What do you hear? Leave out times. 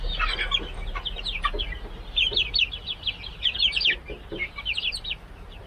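A flock of month-old mixed-breed chicks peeping: short, high-pitched calls come in quick runs, some thick clusters and some sparse, all through.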